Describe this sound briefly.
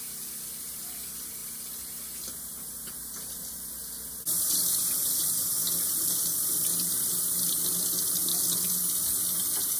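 Kitchen tap running into a stainless steel sink while vegetables are rinsed under the stream. The rush of water gets louder and softer as hands and produce move in and out of it.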